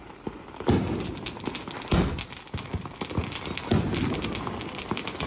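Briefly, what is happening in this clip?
Fireworks and firecrackers going off.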